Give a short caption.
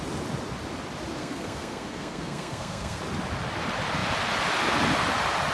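Waves washing up a pebble beach and drawing back over the stones.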